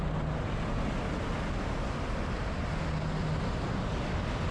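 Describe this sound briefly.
Ocean surf washing and breaking against the jetty rocks, a steady rush of water, with wind buffeting the microphone.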